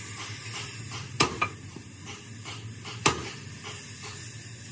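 Sharp metal-on-metal clanks, a quick pair about one and a half seconds in and one more about two seconds later, over a steady low hum and hiss.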